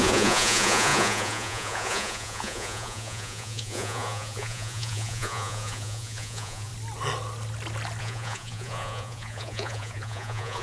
Nötö - Evening swim on Nötö
Going for a swim on the 21st of June 2021 just after 7pm just below the windmill on Nötö, in the Finnish archipelago.
Lounais-Suomen aluehallintovirasto, Manner-Suomi, Suomi / Finland, 21 June 2021